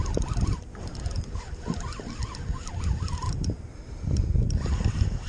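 Spinning reel being cranked as a fish is reeled in. It gives a whirring tone that wavers up and down repeatedly and pauses briefly about half a second in. Wind rumbles on the microphone throughout.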